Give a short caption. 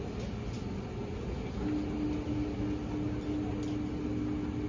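Strong wind rumbling across the microphone high on an exposed steel structure.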